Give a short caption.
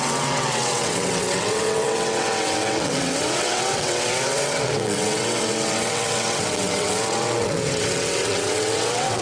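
Demolition derby cars' engines revving hard, several at once, their pitch climbing and falling continuously.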